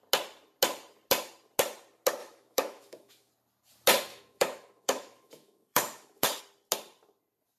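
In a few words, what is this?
hammer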